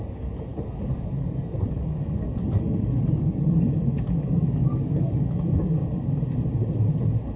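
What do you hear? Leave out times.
Cabin sound of an E751 series electric limited express train in motion: a steady low rumble of wheels on rails.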